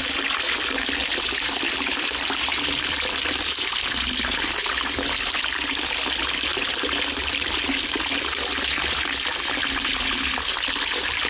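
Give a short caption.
Water running steadily from a bamboo pipe and splashing into a metal basin, with small splashes from hands washing fish in a basin of water.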